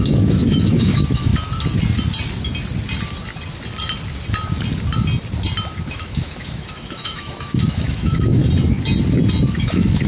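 Bells on grazing water buffalo clinking irregularly, short bright strikes every half second or so. Under them is a low, uneven rumbling noise, louder at the start and again near the end.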